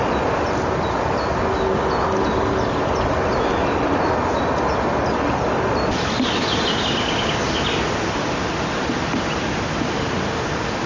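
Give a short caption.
Outdoor garden ambience: a steady rushing hiss of wind and recording noise, with a few faint bird chirps.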